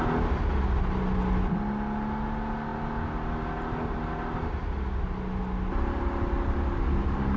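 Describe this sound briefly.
Mercedes-AMG GT R's twin-turbo V8 running as the car drives.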